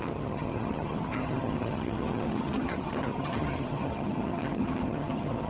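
Narrow-gauge train running along the line: a steady rumble with irregular sharp clicks of the wheels over the rail joints, the loudest about two and a half seconds in.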